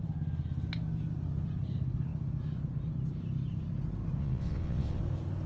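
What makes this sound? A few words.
engine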